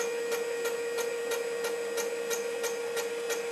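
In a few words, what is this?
CNC mill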